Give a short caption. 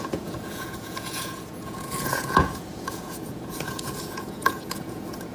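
White-handled manual can opener being worked onto a can of beans: scattered sharp metal clicks and clanks at irregular intervals as the opener and the can are handled and knocked against a stone counter, over a faint steady hum.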